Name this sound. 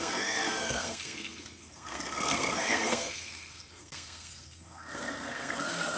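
power drill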